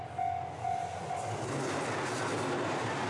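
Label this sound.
level crossing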